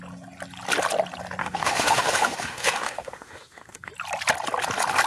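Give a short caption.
Water splashing and sloshing as a sand-caked plastic toy dump truck is swished by hand through shallow muddy water to wash the sand off, in two bouts with a short lull between.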